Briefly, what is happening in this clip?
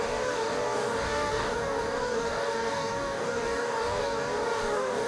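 ZMR250 quadcopter's RCTimer 2300kv brushless motors spinning 5030 carbon props, heard from on board: a steady motor whine whose pitch wavers up and down with throttle changes.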